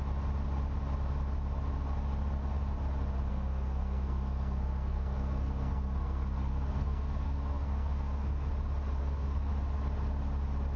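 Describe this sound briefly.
Piper PA-28-140 Cherokee's four-cylinder Lycoming O-320 engine, heard from inside the cockpit, running steadily at a raised, even speed.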